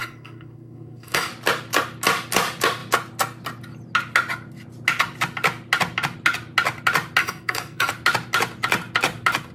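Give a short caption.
Chef's knife chopping jalapeño and banana peppers on a cutting board.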